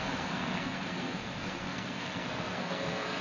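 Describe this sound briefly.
Steady mechanical running noise with a low hum, unchanging throughout.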